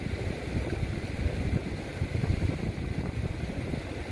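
Wind buffeting the microphone: a low, uneven rumble that rises and falls, over a steady hiss.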